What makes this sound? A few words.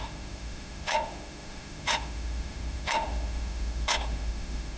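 clock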